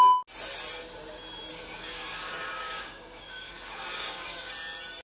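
A loud steady TV test-card tone, the beep that goes with colour bars, lasting about half a second. It is followed by hissy, scraping noise in three long stretches that cuts off abruptly near the end.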